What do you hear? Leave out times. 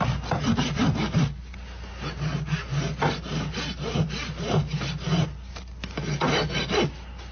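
Farrier's rasp filing a horse's hoof.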